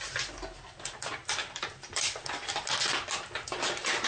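Hands rummaging through packed items in a wooden box: irregular rustling of wrapping material and light knocks as things are moved about.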